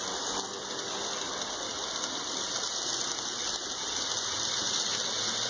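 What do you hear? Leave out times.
HO scale model train running along the track: a steady whirring rumble from the locomotive and wheels.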